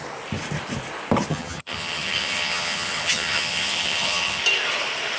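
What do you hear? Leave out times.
Cumin and coriander seeds with a little salt being ground on a flat grinding stone by a round hand-held stone: repeated rolling and scraping strokes in a quick rhythm, the spices being worked down to a fine paste.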